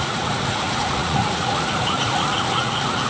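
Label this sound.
siren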